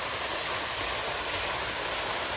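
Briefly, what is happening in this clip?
Water of a large public fountain splashing and pouring down into its basin, a steady rushing that grows gradually louder.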